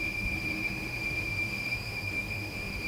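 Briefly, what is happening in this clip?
PowerWind wind turbine running, heard from the foot of its tower: a steady high-pitched whine over a low hum.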